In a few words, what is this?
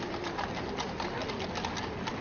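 horse hooves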